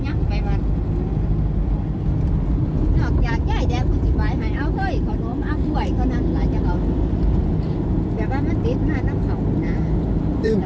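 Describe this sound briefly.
Steady low road and engine noise inside a moving car's cabin, with people talking over it at times.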